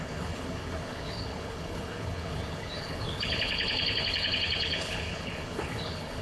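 Recorded birdsong played back over speakers: scattered short high chirps and, midway, one loud rapid trill of about ten notes a second lasting about a second and a half, over a steady hiss.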